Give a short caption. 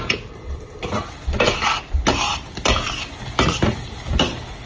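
A metal utensil stirring diced apples and pears in a stainless steel pan.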